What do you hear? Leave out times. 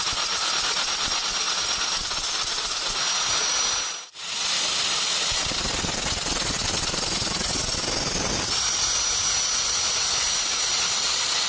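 Angle grinder clamped to a lathe's tool post, grinding a tap held in the lathe chuck.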